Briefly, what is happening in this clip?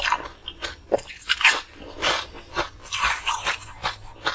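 Close-miked crunching and chewing of hard frozen coloured ice: bite after bite cracking a moulded block between the teeth, a dense, continuous crackle.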